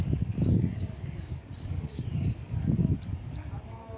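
A bird chirping repeatedly in the background, two to three short high chirps a second, over uneven low rumbling noise.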